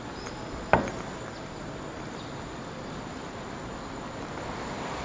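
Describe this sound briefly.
City street traffic.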